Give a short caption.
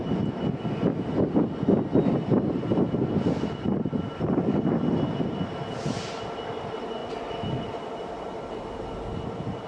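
Freightliner Class 66 diesel locomotive hauling loaded stone wagons slowly.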